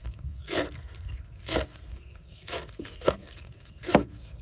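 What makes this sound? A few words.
knife chopping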